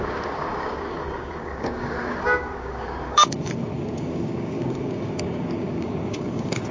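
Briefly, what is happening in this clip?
Car interior and street-traffic hum picked up by a dashcam while queued in traffic.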